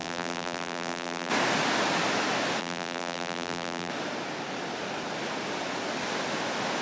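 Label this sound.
ocean waves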